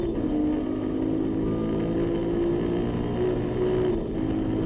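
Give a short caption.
BMW E21 race car's 2.7-litre naturally aspirated M20 straight-six, heard from inside the cabin, running hard on track.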